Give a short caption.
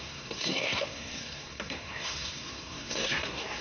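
A perforated metal skimmer scraping and knocking irregularly against an earthenware pot as mutton pieces are stirred and fried with spice powders. A steady sizzle of the frying meat runs underneath.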